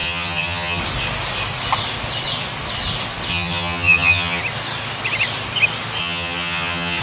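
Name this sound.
animal chirp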